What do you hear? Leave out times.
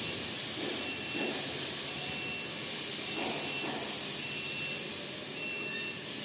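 Heavy diesel truck running with a loud, steady high hiss over a low engine rumble.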